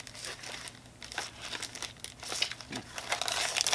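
Packaging crinkling and tearing as a small blind-box designer toy is unwrapped by hand, in irregular crackles with a sharper click near the end.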